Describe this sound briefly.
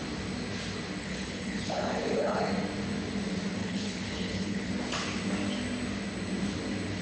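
Rice-noodle sheet coating machine running: a steady mechanical hum with low droning tones from its motor-driven conveyor belt and rollers, with a couple of faint clicks.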